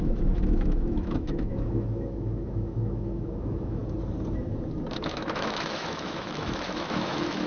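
Car cabin noise while driving: a low road rumble and steady engine hum, with a few sharp clicks. About four and a half seconds in it switches abruptly to a steady hiss of heavy rain and wind.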